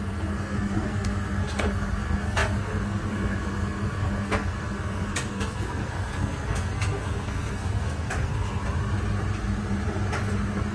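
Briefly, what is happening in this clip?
Steady low electrical hum from a running kitchen appliance, with scattered light clicks and wet handling noises as soaked salt cod is lifted from a bowl of water and set into a stainless steel pot.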